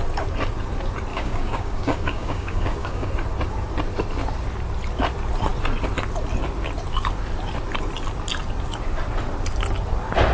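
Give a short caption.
Close-miked mouth sounds of a person eating with his hands: steady chewing and lip-smacking on rice and fish, with many short, sharp clicks and crunchy bites into raw vegetables such as cucumber.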